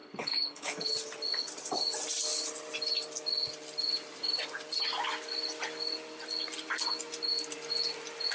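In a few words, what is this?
cricket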